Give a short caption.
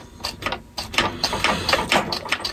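Quick, irregular light clicking and ticking of metal parts on a McCulloch Mac 10-10 chainsaw being worked by hand, with a couple of short pauses, as the oiler is tested after its clogged oil line was flushed.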